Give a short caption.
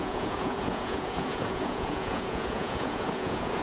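Indian Railways passenger trains running on the tracks: a steady, loud rumble of wheels on rail with clickety-clack over the rail joints, heard from aboard a moving train as another train's coaches pass on the next track.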